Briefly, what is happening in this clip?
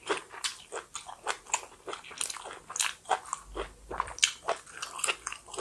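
A person chewing and crunching mouthfuls of raw leafy greens and herbs with beef, many small crisp clicks in a row.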